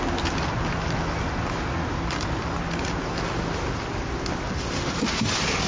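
Soft scattered crackles and rustles, like footsteps in dry fallen leaves and dogs shifting about, over quiet woodland ambience, with a short low sound about five seconds in.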